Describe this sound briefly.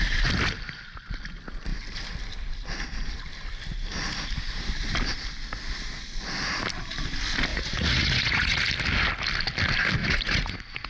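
Seawater sloshing and rushing right against an action camera as a surfer paddles and rides a soft-top surfboard through small breaking waves and whitewater.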